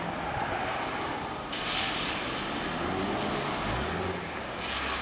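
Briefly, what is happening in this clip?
Car driven hard on a wet handling course.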